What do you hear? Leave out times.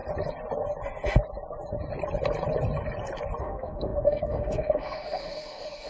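Underwater sound picked up through a camera housing: scuba divers' exhaled regulator bubbles gurgling.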